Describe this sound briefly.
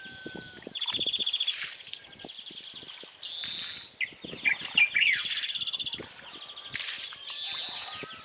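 Several small birds chirping and trilling together, rapid buzzy trills and short chirps overlapping throughout, with a few short bursts of hiss in between.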